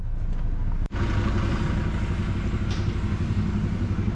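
A click of a car's inside door handle being pulled, then, after a sudden break in the sound, a vehicle engine idling steadily.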